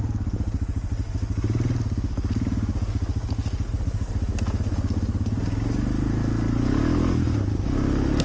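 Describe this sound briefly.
Dirt bike engine running at riding speed, its revs rising and falling with the throttle, with occasional knocks and rattles.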